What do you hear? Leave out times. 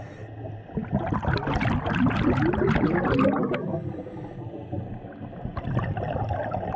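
A scuba diver breathing through a regulator underwater.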